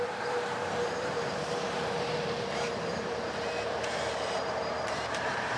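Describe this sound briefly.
Convoy of Ural six-wheeled military trucks driving past one after another, engines running steadily over the hiss of tyres on a wet road.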